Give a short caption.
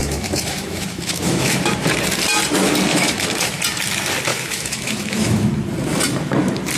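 Plastic wrapping crinkling and a cardboard box rustling as a non-stick dosa tawa is slid out of its packaging, with many scattered sharp clicks and crackles.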